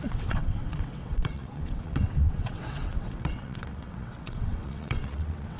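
A basketball bouncing on an asphalt court: several sharp single bounces at uneven intervals, with fainter ones between.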